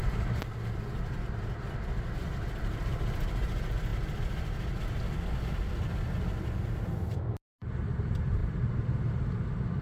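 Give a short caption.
Steady low rumble of road and engine noise inside a moving car's cabin.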